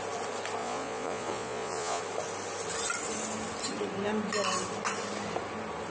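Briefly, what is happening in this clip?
A spatula scraping and knocking against a nonstick wok while stirring a thick, simmering spice gravy, over a steady low sizzle.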